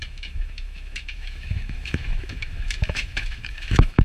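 Handling noise on a camera inside a ski-resort gondola cabin: scattered small clicks and light knocks over the cabin's steady hum. About four seconds in come two loud knocks in quick succession as something presses against the camera.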